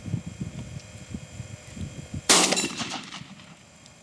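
A single shotgun shot fired at a dove about two and a half seconds in, sudden and loud with a short ringing tail. Before it there is a low rumbling noise.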